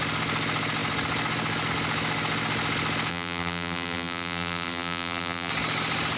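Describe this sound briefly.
Band sawmill running steadily, its blade ripping lengthwise through a large log: a constant machine hum under a dense noisy rasp of the cut.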